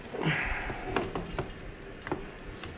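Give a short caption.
Irregular light clicks and knocks of metal parts being handled as a front brake caliper is fitted back onto a motorcycle's fork beside the disc.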